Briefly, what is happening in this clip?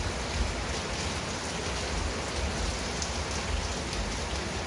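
Steady rain falling at night: a dense, even hiss of rain with many close drop ticks, and no thunder.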